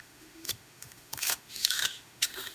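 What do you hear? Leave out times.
Glue slime being mixed and kneaded by hand, with sprinkles and confetti worked into it: faint, irregular sticky crackles and small clicks.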